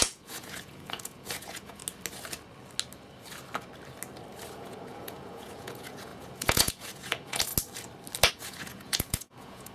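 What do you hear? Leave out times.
Butter slime being kneaded and squeezed by hand, giving sharp air-bubble pops and sticky crackles at irregular intervals, with the loudest pops in little clusters.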